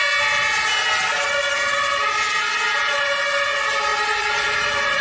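Several German two-tone emergency-vehicle sirens (Martinhorn) sounding together, each stepping back and forth between a high and a low note, out of step with one another.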